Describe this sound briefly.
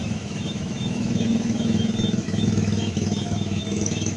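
Engines of a stream of motorcycles and scooters, vintage Vespas among them, running as they ride past in a convoy, a continuous dense rumble with faint higher tones over it.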